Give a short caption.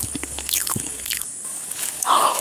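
Close-miked eating of rice, fish and raw onion by hand: many sharp, irregular crunches from biting and chewing crisp food. The crunches come in quick clusters with short gaps between them.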